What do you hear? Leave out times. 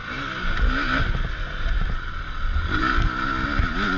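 Motocross bike engine revving up and down again and again as it is ridden over a dirt track, heard from a camera on the handlebars, with a noisy haze and short knocks and clatter from the bumps.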